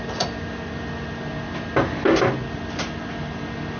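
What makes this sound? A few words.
lathe tool post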